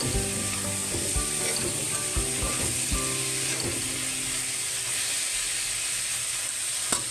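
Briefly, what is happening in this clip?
Chopped tomatoes and green peas sizzling in hot oil in an aluminium kadhai, a steady hiss, with the scrape and clink of a metal spatula stirring them now and then.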